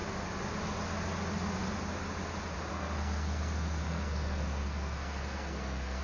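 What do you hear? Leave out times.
Jeep CJ5 engine running at low speed as it crawls over gravel.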